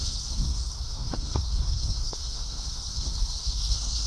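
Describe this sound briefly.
Dense chorus of periodical cicadas.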